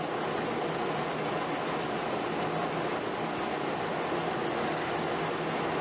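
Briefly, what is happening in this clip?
Diesel engine and hydraulics of a Liebherr R 950 Demolition long-front excavator running steadily as it works high on a building, a continuous drone with a steady hum in it.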